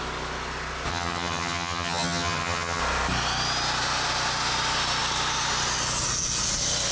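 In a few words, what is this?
motor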